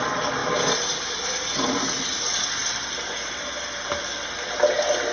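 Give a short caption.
Tap water running into the stainless steel lower water chamber of an electric moka pot and splashing out into a stainless steel sink as the chamber is rinsed.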